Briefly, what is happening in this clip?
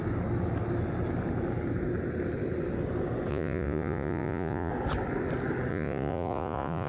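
Pickup truck driving along a highway, heard from inside the cab: a steady engine and tyre rumble with a few faint clicks.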